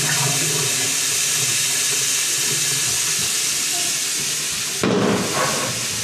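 Water running from a mixer tap into a small washbasin as a child washes her hands under it, a steady hiss. About four and a half seconds in there is a sudden loud noise that dies away within half a second, and then the water runs on.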